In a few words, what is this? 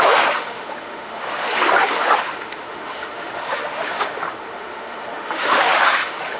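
ocean waves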